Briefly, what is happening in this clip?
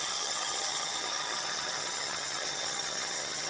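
Steady running sound of an OO-gauge model railway, with the Cavalex Class 56's DCC sound decoder playing its diesel engine sound through the loco's small speaker, as a hiss-laden drone.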